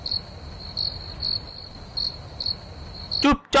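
Crickets chirping over a low steady hiss, in short chirps about three a second; the chirping stops just before a voice cuts in near the end.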